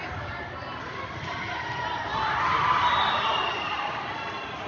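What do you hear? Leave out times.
Volleyball rally in a gymnasium: the ball is struck and bounces on the hardwood floor.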